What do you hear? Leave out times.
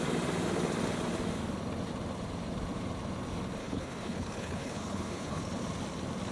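Small single-cylinder gasoline engine on a homemade bandsaw mill running steadily.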